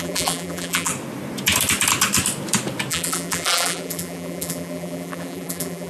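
Computer keyboard being typed on: a run of quick key clicks, with a louder stroke about three and a half seconds in, then a few scattered clicks.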